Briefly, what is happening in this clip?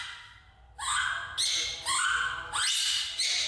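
Baby monkey screaming.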